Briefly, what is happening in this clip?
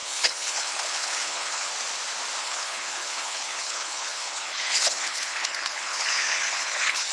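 Rushing whitewater of a river rapid, heard close up from a kayak.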